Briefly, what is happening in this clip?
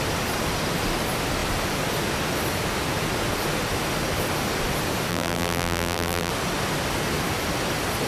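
Steady rushing of a river running over boulders.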